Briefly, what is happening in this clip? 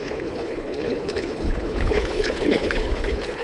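River water rushing steadily over gravel shallows, with small scattered splashes from a hooked pink salmon thrashing at the surface near the bank.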